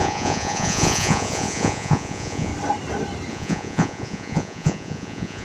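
Ex-JR 205 series electric commuter train passing close by: a steady rumble with a run of uneven sharp knocks as its wheels clack over the rail joints.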